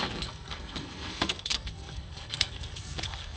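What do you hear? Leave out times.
Metal hardware on climbing harnesses (carabiners, buckles and fall-arrest devices) clinking and jangling as the gear is lifted and handled, a string of short irregular clicks.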